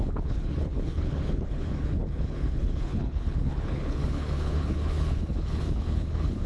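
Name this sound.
vehicle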